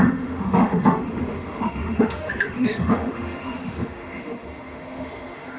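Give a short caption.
Passenger coach running along the track: a steady rumble from the wheels with scattered clicks and knocks.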